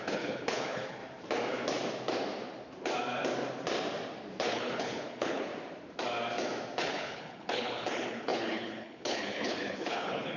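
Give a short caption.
Shoes stepping on a hardwood floor in a steady repeating rhythm as a small group dances the salsa basic step.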